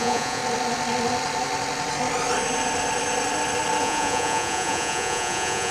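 KitchenAid Classic stand mixer running steadily with its wire whisk beating cake batter in a steel bowl: a motor whine with the whisk's rattle and whoosh. The pitch steps up slightly about two seconds in.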